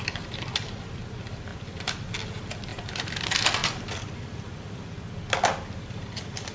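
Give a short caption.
Thin clear plastic clamshell packaging tray clicking and crinkling faintly as fingers pry small accessories out of it: scattered light clicks with a couple of short rustles.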